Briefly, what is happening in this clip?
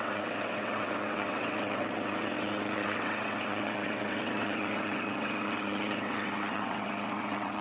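Hughes 269-series piston training helicopter hovering and manoeuvring low: a steady engine-and-rotor drone.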